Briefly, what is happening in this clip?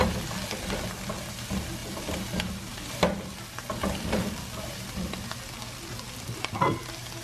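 Shrimp frying in butter in a nonstick skillet, sizzling, with a silicone spatula scraping and clicking against the pan as they are stirred.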